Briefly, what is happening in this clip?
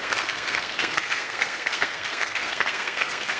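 A large audience applauding: many hands clapping at once in a dense, steady patter.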